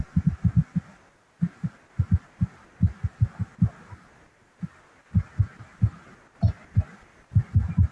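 Stylus writing on a tablet screen, picked up as irregular soft low thuds, several a second, with one sharper click about two-thirds of the way through.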